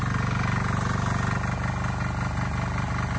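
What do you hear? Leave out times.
Trâu Vàng mini tiller's single-cylinder 173F diesel engine running steadily under load as the tiller works through paddy mud, a fast even chugging.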